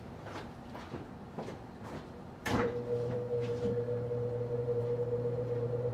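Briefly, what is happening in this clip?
A few light handling clicks.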